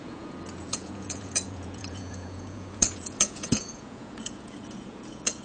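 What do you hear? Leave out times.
Metal riding spurs, revolver-shaped with spiked rowels and short chains, clinking and jangling in scattered light clinks as they are handled and set down.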